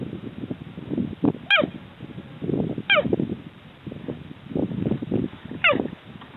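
Adult female cheetah giving three short, high chirps that slide steeply down in pitch, a couple of seconds apart: a mother cheetah's call to her cubs. A low rushing noise runs underneath.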